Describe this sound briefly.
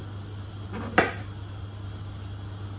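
Kitchen knife slicing mushrooms on a bamboo cutting board.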